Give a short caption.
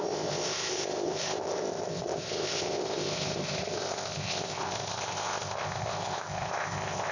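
ATV (quad bike) engines running and revving, one four-wheeler driving through deep muddy creek water while others run close by.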